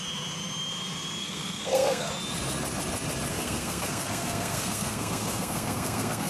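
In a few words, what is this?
helicopter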